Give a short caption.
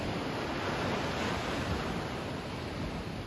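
Gentle ocean waves washing up onto a sandy beach, the surf rising and falling in slow swells.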